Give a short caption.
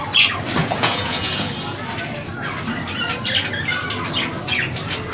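A flock of budgerigars chirping and chattering, with many short calls overlapping.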